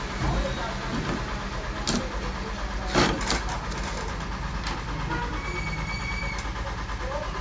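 Small metal parts of an electric iron's thermostat and element assembly being handled by hand: a sharp click about two seconds in and a short run of clinks about a second later, over a steady low background hum.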